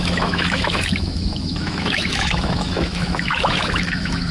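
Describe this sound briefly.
Kayak paddle strokes.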